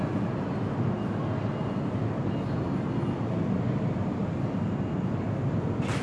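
Steady rumble and hiss of an electric train standing at the station platform, with one short, sharp hiss of air about five and a half seconds in.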